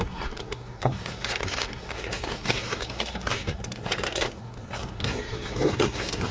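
Thin clear plastic bags crinkling in irregular rustles and crackles as a stack of small zip-top bags of diamond-painting drills is handled and pulled from its plastic outer bag.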